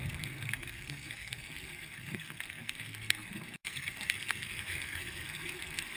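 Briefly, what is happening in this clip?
Underwater sound through a diving camera.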